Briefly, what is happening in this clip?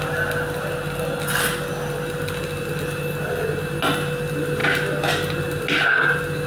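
Steady low kitchen hum with a few sharp knocks and clinks of a spoon and cookware on a dosa tawa.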